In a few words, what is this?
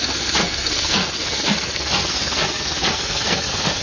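steam locomotive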